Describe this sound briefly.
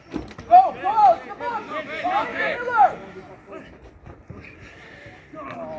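Several voices shouting across a football pitch, in high, rising-and-falling calls.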